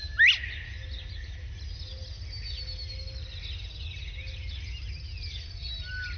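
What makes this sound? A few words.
bobwhite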